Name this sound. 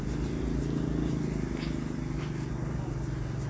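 vehicle engine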